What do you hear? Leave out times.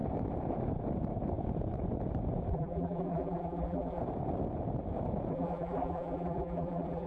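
Kawasaki Versys motorcycle ridden at road speed, heard as steady wind rushing over the camera microphone with the engine and road noise underneath.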